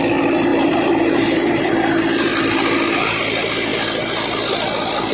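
Farmtrac 6055 four-cylinder tractor running steadily while pulling a Gurbaz 8-foot super seeder through the field. A humming tone in the noise fades out about three seconds in.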